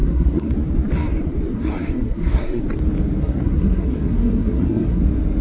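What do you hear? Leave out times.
Steady low background rumble.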